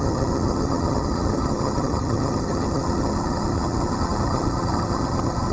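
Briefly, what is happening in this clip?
DJI Phantom quadcopter's motors and propellers buzzing steadily in flight, picked up by the GoPro mounted on the drone. The pitch shifts slightly now and then as the drone manoeuvres.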